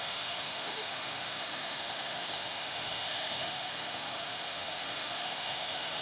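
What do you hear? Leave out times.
CNC router spindle carving a relief pattern into a wooden panel: the steady, hissing whine of the spinning bit cutting the wood.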